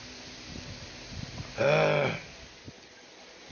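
A man's short vocal reaction while eating spicy sambal: one loud, drawn-out 'mmm'-like sound about two seconds in, rising then falling slightly in pitch, with a few faint chewing clicks around it.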